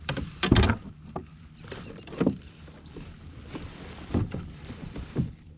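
A handful of irregular knocks and bumps against a plastic kayak's hull and deck fittings as gear is handled, about six in all, the loudest about a second in.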